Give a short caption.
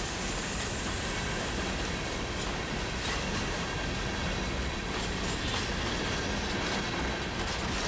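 A freight train of coal hopper cars rolling past with a steady rumble and the clickety-clack of wheels over rail joints.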